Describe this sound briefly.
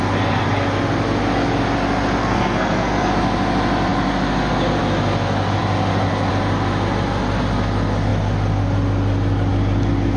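Supercharged 6.2-litre Hemi V8 of a Dodge Durango SRT Hellcat idling steadily with a deep, even low note, its mid mufflers deleted.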